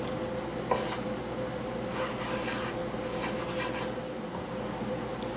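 Chef's knife slicing through raw chicken thigh onto a wooden cutting board, a soft stroke every second or so, with one sharper click about a second in. A steady hum runs underneath.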